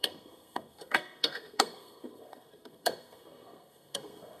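Scattered sharp metallic clicks and taps, about seven at irregular spacing with a brief ring near a second in, from a wrench working the hex bolt of an aluminum truck bed rack clamp bracket. The bolt is being tightened until its lock washer flattens.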